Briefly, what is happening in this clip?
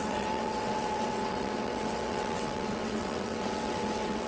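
A machine running with a steady hum, holding several fixed pitches over a noisy rush.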